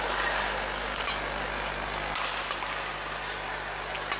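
Badminton rally: sharp racket strikes on the shuttlecock, about one a second, the loudest about two and a half seconds in, over a steady sports-hall background hum.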